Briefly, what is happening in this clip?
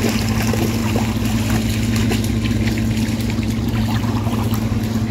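A steady low motor hum, unchanging in pitch, under the trickling and lapping of small waves at the shoreline.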